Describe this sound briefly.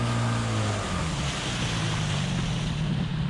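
Tiller-steered outboard motor driving the boat at speed.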